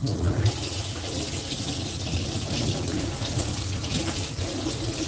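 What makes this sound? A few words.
water tap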